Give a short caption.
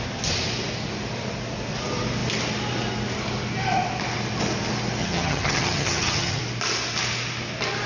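Hockey game sounds in a large echoing hall: sticks and puck knocking against each other and the boards in scattered sharp hits, with players' voices calling out, over a steady low hum.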